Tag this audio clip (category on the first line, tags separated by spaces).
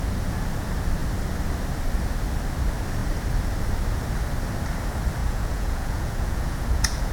Soundscapes > Nature
alice-holt-forest field-recording nature raspberry-pi soundscape weather-data